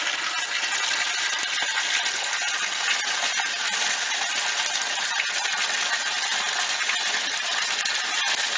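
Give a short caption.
A litter of young American Staffordshire terrier puppies squeaking and whimpering as they nurse, with the mother dog panting.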